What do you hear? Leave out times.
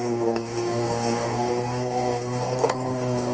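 Neuton CE6 36-volt battery electric lawn mower running with its blade spinning, a steady motor hum and whine.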